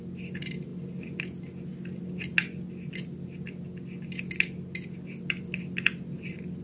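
Small Phillips screwdriver turning screws out of a plastic diecast display base: faint, irregular small clicks and creaks, over a steady low hum.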